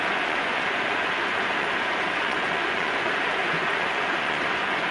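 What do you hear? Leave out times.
River water spilling over a low weir and running through shallows over stones, a steady, unchanging rush of water.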